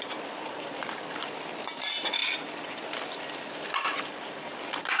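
A steel spoon scraping and clicking against a ceramic bowl while breaking apart a cooked rohu fish head: a few short scrapes and taps over a steady faint hiss.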